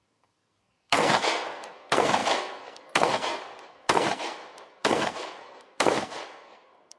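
Bul Armory Axe C Hatchet 9mm pistol firing six shots, evenly spaced about a second apart. Each shot is followed by an echo that dies away over most of a second.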